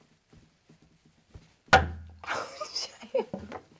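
A single heavy thump about two seconds in, sharp at the start with a short low boom after it, like a door or a wooden piece of furniture being struck.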